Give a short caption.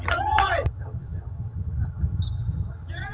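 Several voices calling out and shouting over each other across a soccer field.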